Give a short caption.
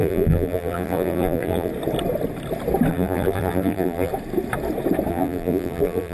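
Shallow stream water heard through an underwater camera.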